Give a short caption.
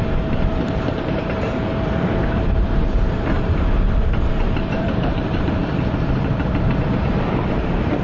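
Airbus A400M's four TP400 turboprop engines droning on approach and landing.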